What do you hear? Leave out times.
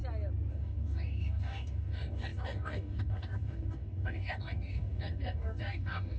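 Passenger train coach interior: a steady low rumble from the running train, with people talking over it.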